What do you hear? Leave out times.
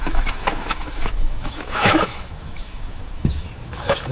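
Irregular clicks and knocks of hand tools and metal parts being handled while a motorcycle battery is swapped, with faint bird chirps in the background.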